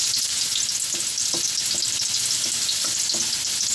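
Chopped garlic frying in hot cooking oil, a steady dense sizzle and crackle as it browns, with a few light knocks and scrapes of a spatula against the pan.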